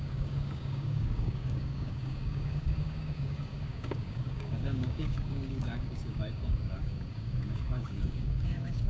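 Steady low rumble of wind and moving water around a bamboo raft drifting on a river, with faint distant voices now and then.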